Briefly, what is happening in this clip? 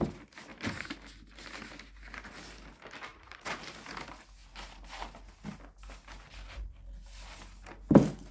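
Brown wrapping paper being unrolled and handled over a cardboard box, crinkling and rustling in long stretches. A few sharp knocks of the roll or box on the table.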